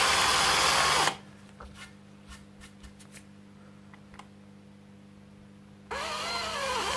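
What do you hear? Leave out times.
Cordless drill with a small bit boring shallow holes into a wooden musket stock to open up wormholes for plugging.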